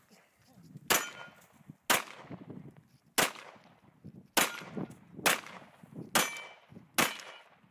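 Handgun fired seven times at a steady pace, about one shot a second, each shot followed by a short echo.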